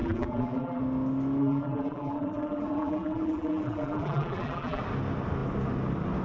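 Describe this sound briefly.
Car driving on a highway, heard from inside the cabin: steady road and engine noise.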